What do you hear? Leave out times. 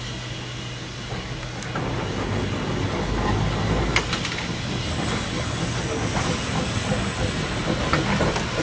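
Vintage electric tram, Cardiff City Tramways car 131, rolling slowly past on a curve.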